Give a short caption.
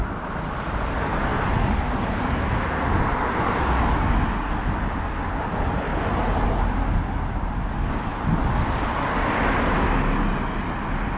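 Several cars passing one after another on a residential street, each a rushing noise that swells and fades, over a steady low rumble.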